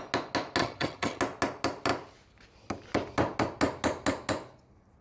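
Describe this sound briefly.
Ball-peen hammer tapping rapidly around the edge of a rubberized gasket sheet held against a carburetor flange, cutting out a gasket by hammering it against the metal edge.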